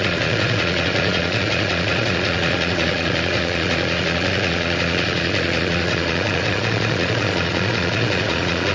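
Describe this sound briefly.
An engine idles steadily throughout.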